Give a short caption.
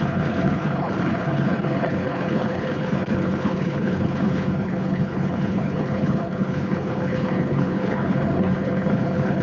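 Ferry boat's engine running at a steady hum over the rush of water.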